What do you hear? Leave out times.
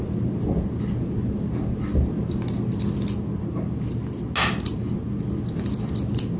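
Small metal keychain balisong (butterfly knife) being flipped by hand. Its steel handles and latch click and clack against the blade in scattered bursts.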